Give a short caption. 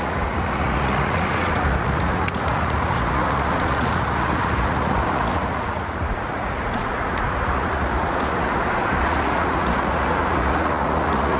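Steady rushing roar of city traffic, with a few faint ticks.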